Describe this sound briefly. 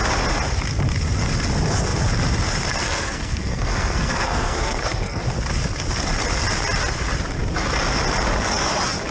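Wind buffeting the microphone over the hiss and scrape of skis sliding on snow.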